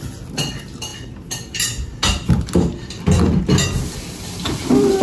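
Tableware knocking and clinking during a meal eaten by hand, heard as a string of short, sharp clicks and taps on bowls and plates, with a few heavier thumps in the middle.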